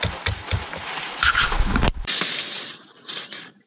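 A quick series of plastic clicks and knocks as the headlight switch on the Citroën C3's indicator stalk is handled and turned, the loudest click coming about two seconds in.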